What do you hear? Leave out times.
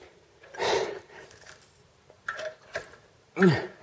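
A man breathing hard in short, forceful exhales and sniffs as he strains against the jammed lever of a manual fry cutter.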